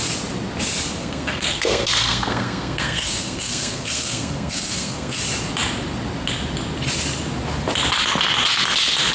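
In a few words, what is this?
spray can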